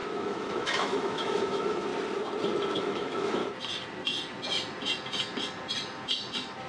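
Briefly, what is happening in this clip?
Wok cooking at a restaurant range.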